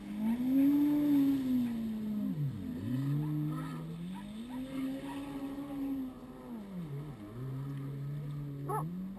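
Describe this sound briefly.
Yamaha FZR personal watercraft (jet ski) engine on the water.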